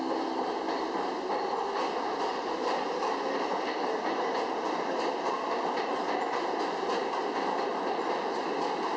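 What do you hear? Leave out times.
New York City subway train pulling out of the station and running past: a steady loud rumble of steel wheels on rail.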